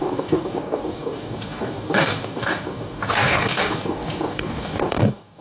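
Clicks and clatters of kitchen utensils and cookware being handled over a faint steady noise, with the loudest knock about five seconds in.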